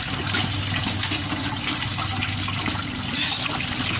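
Apple and grape juice streaming and trickling out of a fruit press, with scattered small clicks and knocks.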